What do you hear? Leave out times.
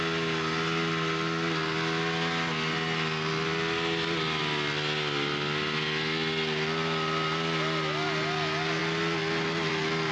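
Motorcycle engine held at high revs through a rear-wheel burnout, at a nearly steady pitch, over the hiss and screech of the rear tyre spinning on asphalt.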